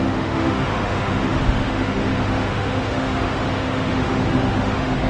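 A steady low mechanical hum over an even hiss.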